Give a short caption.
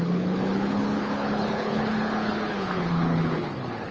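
Nissan Patrol 4x4 engine revving hard as the vehicle churns through a deep mud rut.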